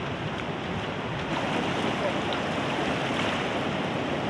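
Fast-flowing river water rushing steadily, growing a little louder about one and a half seconds in.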